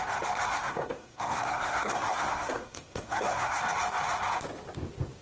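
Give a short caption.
Rapid, rhythmic rasping strokes: something rubbed or scraped back and forth.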